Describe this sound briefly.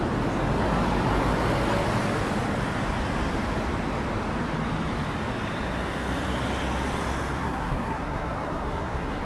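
Steady road traffic noise, with cars going by.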